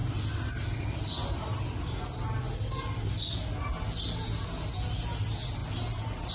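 Small bird chirping: short high notes, each falling in pitch, repeated about once or twice a second over a low steady hum.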